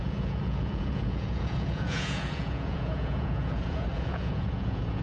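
Norfolk Southern diesel locomotives running as they pull a train across a steel truss railroad bridge, a steady low engine drone throughout, with a short hiss about one and a half seconds in.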